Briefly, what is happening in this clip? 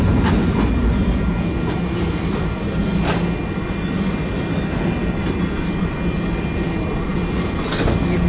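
Freight cars of a Union Pacific train rolling past close by: a steady rumble of steel wheels on the rails, with a few sharp clicks from the wheels over the rail joints.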